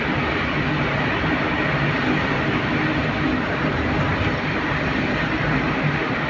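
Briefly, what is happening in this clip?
Steady engine and tyre noise heard from inside a vehicle's cabin while driving through a road tunnel.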